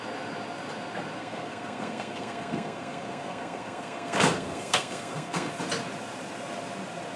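Steady hum inside the cab of a standing Iyotetsu 3000 series (ex-Keio Inokashira 3000) electric train, with a thin steady tone. About four seconds in there is one loud sharp clack, followed by a few lighter clacks over the next second and a half.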